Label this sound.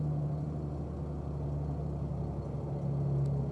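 engine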